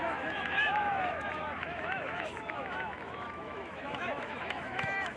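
Many voices of spectators and players shouting and calling indistinctly across a soccer field, with a couple of sharp knocks of a ball being kicked near the end.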